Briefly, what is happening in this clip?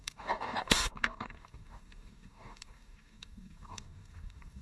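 Muffled underwater knocks, clicks and scrapes picked up by a camera mounted on a speargun.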